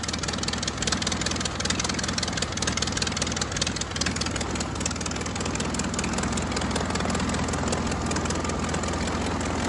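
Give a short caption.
A Curtiss OX-5 water-cooled V8 in a 1928 Command-Aire biplane running steadily on the ground, with its propeller turning.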